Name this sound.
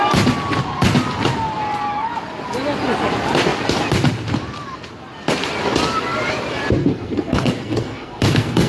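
firecrackers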